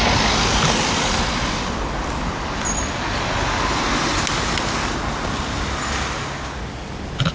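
Road traffic: cars driving past on a town street, a steady rushing of engines and tyres that is loudest at the start and slowly fades away. A few light clicks come in the second half.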